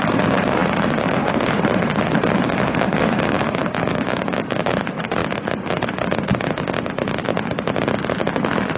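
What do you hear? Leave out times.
Starmine fireworks barrage: a rapid, dense succession of shell launches and bursts.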